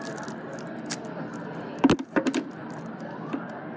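A small cardboard crayon pack being worked and torn open by hand close to the microphone, with a short, loud cluster of snaps and crackles about halfway through. Busy-room background noise throughout.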